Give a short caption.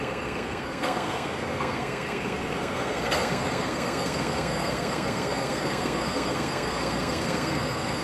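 Rental go-karts running on an indoor concrete track.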